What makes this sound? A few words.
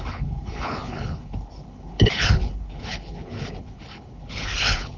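spatula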